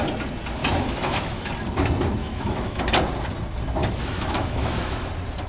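Empty four-wheel steel flatbed trailer rolling over interlocking paving stones behind a tow tractor: a steady rumble with irregular knocks and rattles from the trailer.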